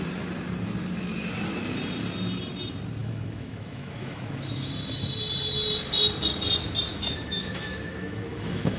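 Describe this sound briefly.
Steady low rumble of road traffic, with a few short high-pitched tones.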